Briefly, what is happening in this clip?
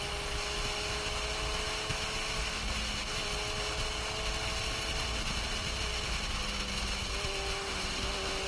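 BMW S1000RR inline-four engine heard from the rider's seat at road speed, its pitch holding steady, dipping.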